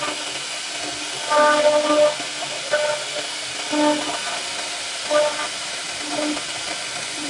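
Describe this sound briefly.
CNC router spindle carving a wooden door panel: a steady hiss of cutting.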